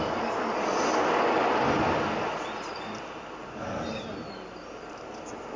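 A rushing noise with no clear pitch that swells to a peak about one and a half seconds in and eases off, then swells a little again about three and a half seconds in.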